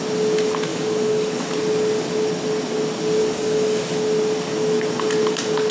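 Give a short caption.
A faint, steady electrical tone.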